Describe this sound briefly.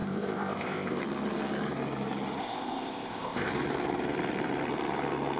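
Eurocopter AS350 Écureuil helicopter hovering and flying close by: a loud, steady mix of turbine whine and rotor blade noise.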